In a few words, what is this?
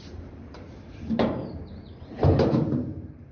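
thump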